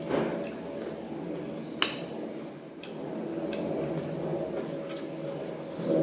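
Eating from a bowl of noodle soup: chewing, with a sharp clink of a metal spoon against the ceramic bowl about two seconds in and lighter clicks of the spoon later.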